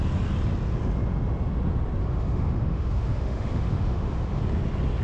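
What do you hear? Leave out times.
A steady rushing hiss.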